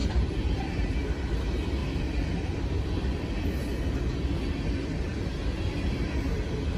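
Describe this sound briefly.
Freight train of open-top hopper cars rolling past at close range: a steady rumble and rattle of steel wheels on the rails.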